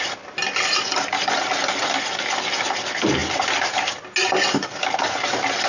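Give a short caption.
Wire whisk beating a pale liquid mixture in a stainless steel bowl: a steady, rapid clatter of wires against the metal.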